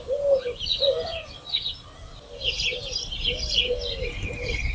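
Small birds chirping in a busy, high twitter, with a lower short call repeated about twice a second beneath it.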